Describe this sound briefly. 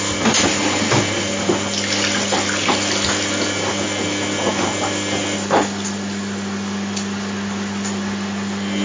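Samsung WF80F5E0W4W front-loading washing machine in its wash phase: the drum tumbles soapy laundry with sloshing and splashing.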